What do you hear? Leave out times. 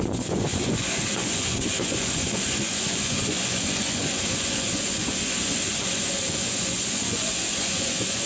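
Steam locomotive pulling a train away from a station, heard from a carriage window.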